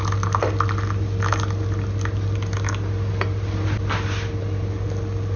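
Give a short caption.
Kitchen handling sounds while frothing milk for coffee.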